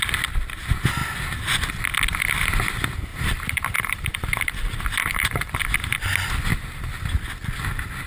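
Mountain bike ridden down a rough, rocky dirt trail. Its tyres rumble over dirt and stones, and irregular sharp clicks and clatters come from the bike's chain and frame as it hits bumps and rocks.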